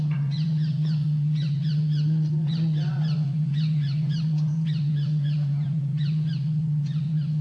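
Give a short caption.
Birds calling in a busy chorus of short, high, downward-sliding chirps, repeated in quick runs throughout, over a steady low hum.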